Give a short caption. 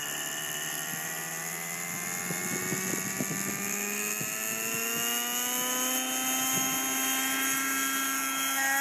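YS 56 glow engine with a Hatori tuned pipe, on a Synergy N5 radio-controlled helicopter, spooling up.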